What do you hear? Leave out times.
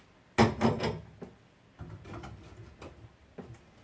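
Hands working inside an open combi boiler: scattered clicks and metallic knocks as parts and fittings are handled and set in place.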